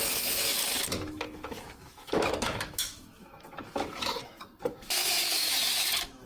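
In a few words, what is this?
power tool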